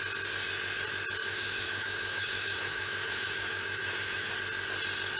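Steady hiss of paint being sprayed onto a model car body, over a low steady hum.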